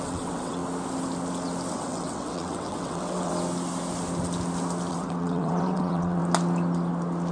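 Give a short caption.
Piper PA-28-180 Cherokee's four-cylinder Lycoming O-360 engine and propeller droning steadily as the light aircraft flies overhead.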